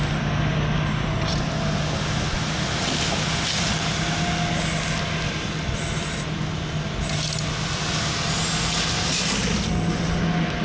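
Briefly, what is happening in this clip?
Fire engine running steadily to pump a charged hose line, a constant low hum, with short hissing bursts now and then from a firefighter's SCBA air regulator.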